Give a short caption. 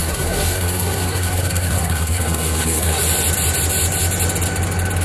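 Pair of diesel-electric locomotives running at low throttle as they creep along, a steady low engine rumble with a faint steady high tone above it.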